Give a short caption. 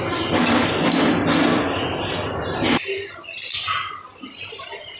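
Egg-and-onion omelette cooking on a flat tawa over a gas stove.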